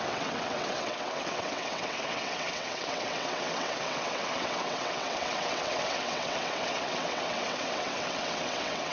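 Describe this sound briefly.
Long strings of firecrackers going off at once.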